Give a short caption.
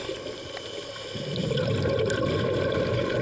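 Scuba diver breathing through a regulator: a short hiss on each inhale.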